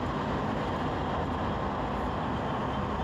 Soundscapes > Other
A woman's soft laughter during street noise
cars, voice